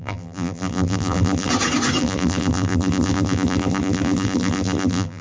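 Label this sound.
handsaw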